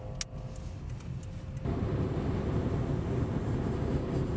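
Car cabin road noise: a steady low hum with one sharp click, then about two seconds in a louder, even rumble and rush of tyres and wind at highway speed cuts in abruptly.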